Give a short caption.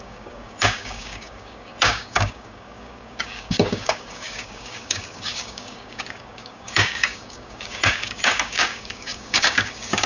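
Plastic clips of a laptop's display bezel clicking and snapping as a thin pry tool works around the screen edge. Irregular sharp clicks come one by one.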